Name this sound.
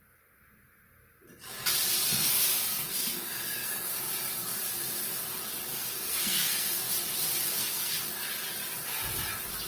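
water tap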